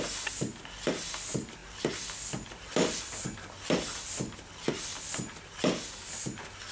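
Bicycle floor pump worked by hand in quick regular strokes, about two a second, each with a knock and a hiss of air. It is pumping up the AR8 Pro lance's air tank through its Schrader valve, toward 4 bar.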